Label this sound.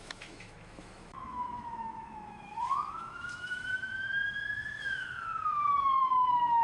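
siren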